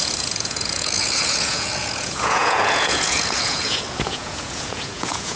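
A hooked fish swirling and splashing at the water's surface as it is played on a rod, with one rush of splash about two and a half seconds in. A few sharp clicks follow near the end.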